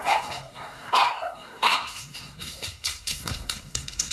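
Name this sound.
dog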